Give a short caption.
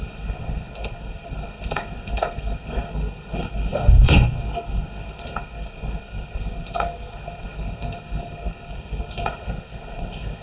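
Computer mouse buttons clicking at irregular intervals while drawing in CAD software.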